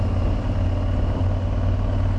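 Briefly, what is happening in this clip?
Aprilia Tuareg 660's parallel-twin engine running steadily at low revs, with no revving.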